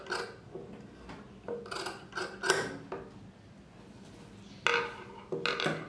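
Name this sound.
scissors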